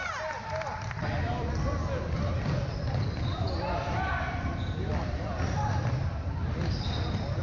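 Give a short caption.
Basketball game on a hardwood gym court: the ball bouncing as players dribble.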